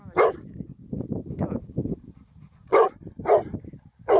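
Rottweiler barking: one deep bark near the start, then three more in the last second and a half.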